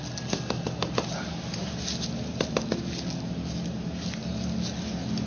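Gloved hands handling and pulling apart a cardboard firecracker tube: a few light clicks and taps in two small clusters, over a steady low background rumble.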